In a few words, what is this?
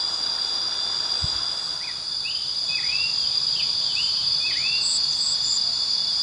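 insects and birds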